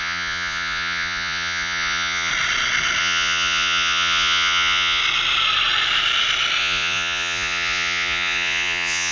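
Radio-controlled scale semi truck driving along a track, its electric motor and gearbox whining continuously, the pitch drifting up and down with the throttle.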